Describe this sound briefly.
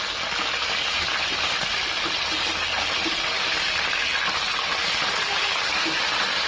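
Tilapia frying in hot oil in a pan, a steady sizzle.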